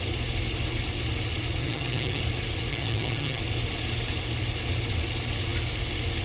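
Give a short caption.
Sliced sausage sizzling and simmering in a cast iron skillet on the stove, with a few faint pops, under a steady low hum.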